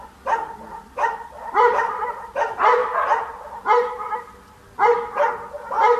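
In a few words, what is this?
dog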